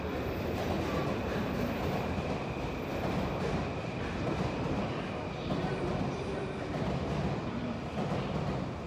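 A train running on rails: a loud, steady rumble with some clickety-clack.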